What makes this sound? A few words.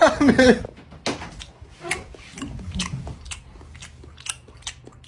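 chewing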